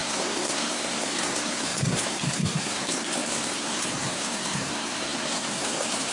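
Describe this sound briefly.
Heavy tropical-storm rain falling steadily on trees, leaves and a waterlogged lawn, with a dense patter of individual drops.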